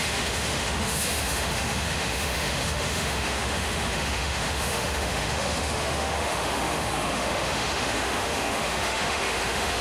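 CSX intermodal freight train of trailers and containers on flatcars passing at speed: a steady, loud rush of steel wheels on rail.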